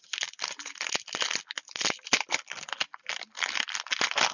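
Foil trading-card pack being crinkled and torn open by hand, a dense run of sharp rustles and crinkles.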